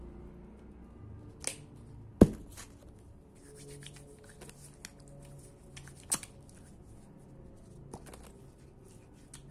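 Two sharp clicks from handling a small plastic flip-top gel bottle, then hands rubbing clear gel together, a run of small wet crackling ticks and rustles.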